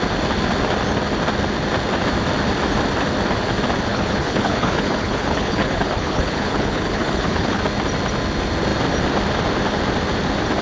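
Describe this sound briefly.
Skywalker RC plane's electric motor and pusher propeller running steadily in flight, heard through an onboard camera under a heavy, even rush of wind.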